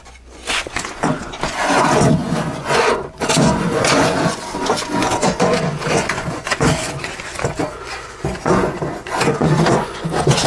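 Hands moving the 3D printer's loose sheet-metal bottom plate and its wiring: irregular rubbing, scraping and clicking, starting about half a second in.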